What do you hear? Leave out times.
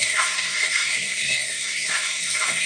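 Onions and freshly added ground spices sizzling in hot oil in an aluminium karahi, with a metal spatula clicking and scraping against the pan as it stirs.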